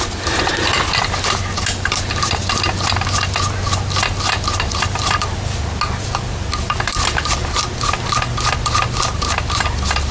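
Screwdriver working the screws of an Autolite 4100 carburetor's choke housing: small, irregular metal clicks and ticks of the tool tip and parts, over a faint steady low hum.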